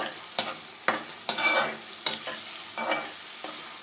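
Onions sizzling in hot oil in a pan as they are stirred to brown them for a masala base. A utensil scrapes and taps against the pan about every half second, with one longer scrape near the middle.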